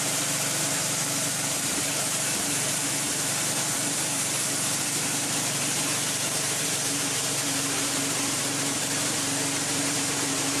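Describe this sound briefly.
Air-cooled engine of a 1985 Wood-Mizer LT-30 band sawmill running steadily at an even speed.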